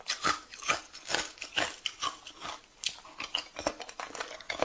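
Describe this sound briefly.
Hard clear ice being bitten and chewed, a dense run of sharp crunches and cracks that goes on without a break.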